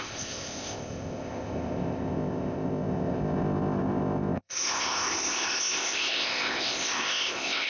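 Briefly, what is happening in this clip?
High-pressure hose jet hissing steadily as it blasts cargo residue off the deck around a tank manhole cover.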